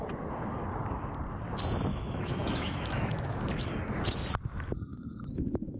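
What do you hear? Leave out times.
Sea water sloshing and splashing against an action camera on a bodyboard.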